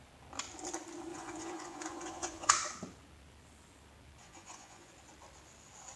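HOn30 model locomotive and boxcar moving along the small layout's track: about two and a half seconds of scratchy clicking with a faint steady hum, ending in one sharp click. A few faint clicks follow.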